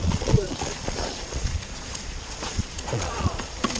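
Mountain bike rattling and knocking over a bumpy, leaf-covered forest trail at speed, an irregular run of clatter over tyre noise. A short voice sound comes in right at the start and again briefly past three seconds.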